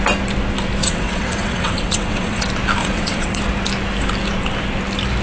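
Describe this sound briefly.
Eating by hand from steel dishes: scattered clicks and clinks of fingers against a steel plate and bowl, with soft chewing, over a steady low hum.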